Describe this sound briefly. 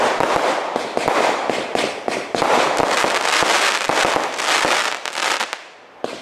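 Evolution Fireworks Quasar, a 100-shot firework cake, firing continuously: a rapid run of shots launching and bursting with a dense crackling between them, broken by a couple of short lulls.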